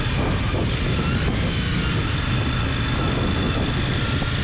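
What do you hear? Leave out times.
Honda CBR250R's single-cylinder engine running on the move in traffic.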